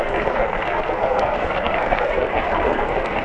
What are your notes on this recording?
Sounds recorded as part of a sound walk using wireless headphones with Penny Bridge Academy. Two Hydrophones in the beck under a wooden footbridge. It has been very dry so the beck is pretty low.